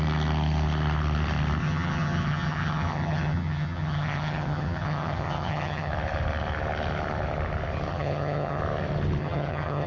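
Light propeller aircraft engine running with a steady, unchanging drone.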